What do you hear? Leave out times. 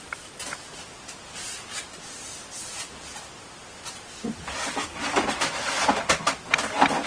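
Handling noise from moulded foam model-jet parts and their packaging.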